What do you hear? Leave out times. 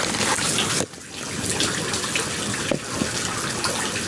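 Heavy rain falling steadily.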